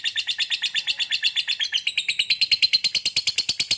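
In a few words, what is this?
lovebird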